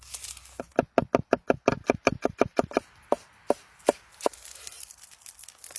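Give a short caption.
Cleaver chopping food on a wooden cutting board. First comes a scrape of the blade across the board.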